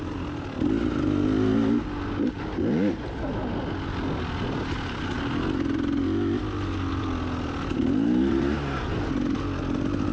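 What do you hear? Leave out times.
Off-road enduro motorcycle engine under way on a trail, its pitch rising and falling constantly with throttle and gear changes.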